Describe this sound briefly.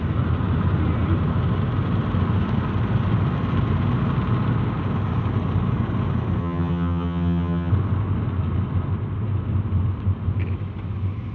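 Steady low vehicle rumble heard from inside a car.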